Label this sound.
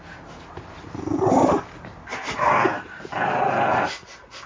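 dog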